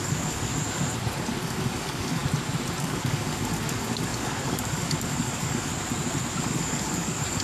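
Water dripping onto wet rock and leaves: a steady patter with scattered sharper drops. A thin high steady whine drops out about half a second in and returns about four and a half seconds in.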